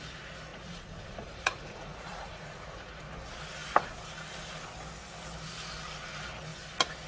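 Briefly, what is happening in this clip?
Shrimp, sliced sausage and diced peppers and onions sizzling in a frying pan as a wooden spatula stirs them. The spatula knocks against the pan now and then.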